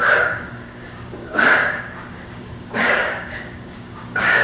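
A woman breathing hard, with sharp forceful exhalations in a steady rhythm, four of them about a second and a half apart, one with each crunch of a core exercise.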